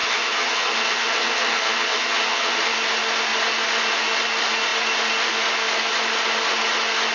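Electric stand mixer running steadily at full speed, its whisk beating liquid cream into whipped cream.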